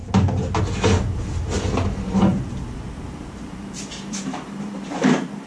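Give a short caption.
Clicks, knocks and rattles of a battery charger and its leads being unhooked and lifted out of a Jeep's engine bay.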